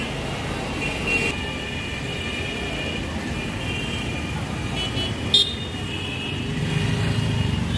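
Street traffic: vehicle engines running with horns honking several times in short toots, and a vehicle passing close near the end.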